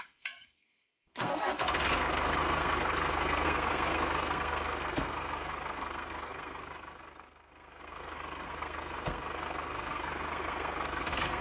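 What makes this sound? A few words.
small motor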